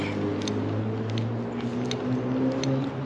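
A motor vehicle's engine running steadily in the street: an even low hum that holds throughout, with a few faint ticks over it.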